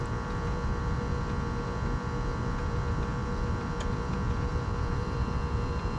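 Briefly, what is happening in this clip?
Lennox Merit heat pump outdoor unit running during its defrost cycle: a steady hum with several constant tones over an even low noise.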